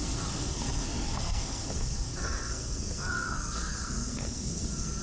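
A crow cawing about four times, spaced over a few seconds, with the longest caw about two-thirds of the way through.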